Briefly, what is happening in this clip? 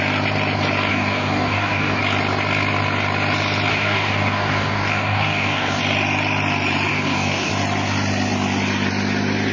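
New Holland 5620 tractor's diesel engine running steadily under load as it pulls a 15-tine cultivator through the soil.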